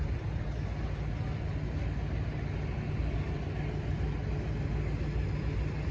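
Steady low rumble of boat engines running.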